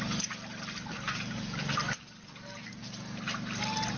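Water splashing and dripping as a wet baby monkey is washed by hand over a basin, with two sharp clicks about a second and a half apart and a faint short squeak near the end.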